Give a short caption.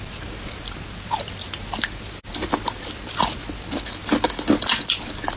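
Close-up mouth sounds of chewing and crunching chalk and clay mixed into a creamy paste: many irregular sharp crunches and clicks between softer chewing.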